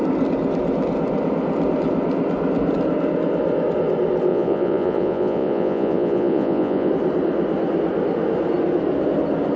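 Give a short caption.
G-scale model Santa Fe Super Chief diesel locomotive running on its track, heard from a car riding along the train: a steady rolling noise of the train in motion.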